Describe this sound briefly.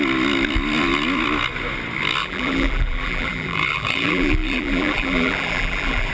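Motocross dirt bike engine heard up close from onboard, revving up and falling back again and again as the throttle opens and closes, over a steady rushing noise.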